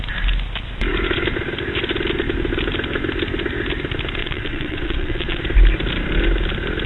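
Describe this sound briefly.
ATV engine running faintly and steadily at low revs.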